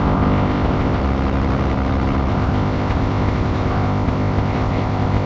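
Engine and propeller of a small open light aircraft running steadily in flight, a constant hum with a rush of air over it.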